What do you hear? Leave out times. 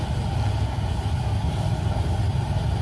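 Fish crackers deep-frying in a wok of hot oil, sizzling steadily as they are stirred with a wire skimmer, over a steady low engine-like rumble.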